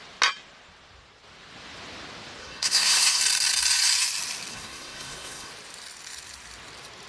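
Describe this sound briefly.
Dry rice poured into an aluminium mess tin.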